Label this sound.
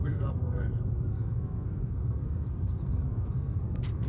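vehicle interior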